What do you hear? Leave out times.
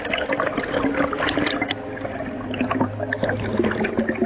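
Underwater bubbling and water rushing around a head-mounted camera housing as a freediver moves near the surface, heard as a dense crackle of small pops and gurgles.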